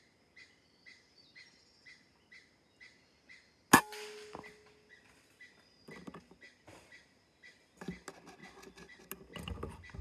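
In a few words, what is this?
air rifle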